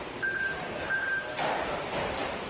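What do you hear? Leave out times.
Schumacher GT12 1/12-scale electric pan cars racing on a carpet track: the whine of motors and the hiss of tyres swell as cars pass close. Five short, high beeps from the lap-timing system mark cars crossing the timing line.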